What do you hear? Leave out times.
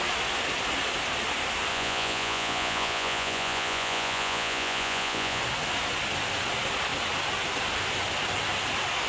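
Steady, unbroken rushing noise, even in level throughout.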